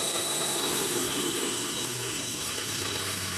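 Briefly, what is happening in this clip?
Angle grinder driving a circular saw blade in a homemade table saw, switched on with a sudden start into a steady high whine.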